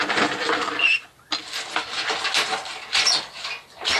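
Dry seaweed crackling and rustling as it is handled, with garden shears snipping through it: several sharp snips, the loudest about two and a half seconds in. The seaweed is dry, which makes it hard to cut.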